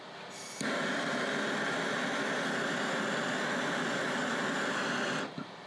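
Handheld gas torch lit about half a second in, its flame hissing steadily for about four and a half seconds, then shut off abruptly. It is heating a steel action screw to melt a thin coat of paste wax over it.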